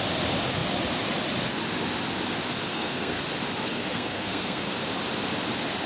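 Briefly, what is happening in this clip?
Waterfall plunging into a rock pool: a loud, steady rush of falling water, its tone shifting slightly a few times.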